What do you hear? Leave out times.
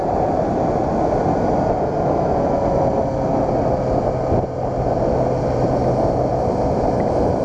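Yamaha XJ6 motorcycle's inline-four engine running while riding at town speed, its note rising and falling gently with the throttle, with wind noise on the microphone.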